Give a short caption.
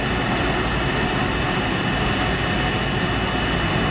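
Jet engine noise from a stationary airliner: a steady, unbroken roar with a constant high whine over it.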